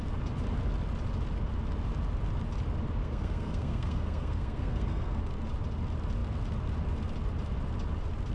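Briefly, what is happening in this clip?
Steady road and engine noise inside the cab of a vehicle driving on a wet highway. It is loud and heavy in the low end, with no change in pace.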